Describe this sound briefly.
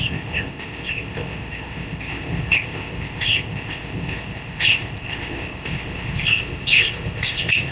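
Rosy-faced lovebird chirping.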